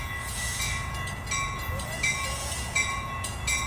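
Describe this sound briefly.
Metra bilevel commuter train pulling into the station and rolling slowly past, its wheels rumbling on the rails.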